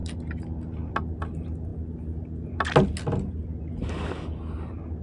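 Light clicks and knocks from gear being handled in a kayak over a steady low hum, with a sharper knock about three seconds in and a short swish about a second later.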